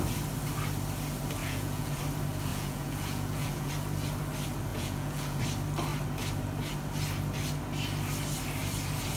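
Flour frying in oil in a nonstick pan, faintly sizzling and bubbling while a silicone spatula stirs it in repeated strokes, over a steady low hum; a short knock at the start. The flour is being toasted on low heat to cook out its rawness.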